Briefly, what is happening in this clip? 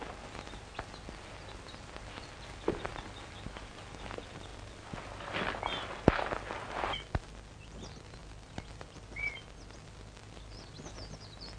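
Birds chirping in many short, high calls through most of the stretch, over the steady hum and hiss of an old film soundtrack.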